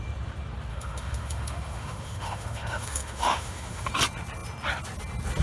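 A dog breathing hard close to the microphone, a string of short panting breaths starting about one and a half seconds in.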